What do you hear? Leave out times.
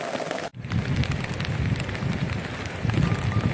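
Steady rain falling, an even hiss that breaks off abruptly a few times where the sound cuts from one shot to the next.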